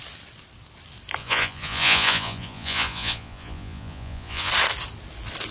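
Dry fallen leaves crackling and rustling under a hand as a mushroom is picked from the forest floor: near silence for about the first second and a half, then a few sharp crackles and softer rustling.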